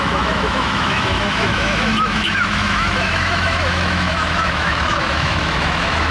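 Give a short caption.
A passenger vehicle's engine running with a steady low drone.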